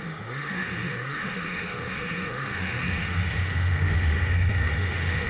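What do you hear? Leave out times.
Ski-Doo Summit XP 800 two-stroke snowmobile engine running under way through deep snow, its revs rising and falling over and over.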